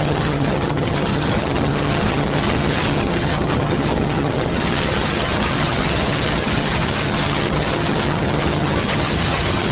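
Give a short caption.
Steady wind rush on the camera microphone of a BMW R1200GS Adventure riding at road speed, with the bike's engine and tyre noise mixed in beneath. The hiss eases and swells again a few times.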